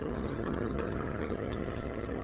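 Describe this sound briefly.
Jetboil camping stove's gas burner running steadily as it heats water.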